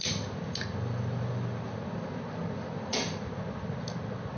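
Sharp metallic clicks of a screwdriver working inside a Hitachi angle grinder's housing at its bearing: two close together at the start, the first the loudest, and another about three seconds in, over a faint low hum.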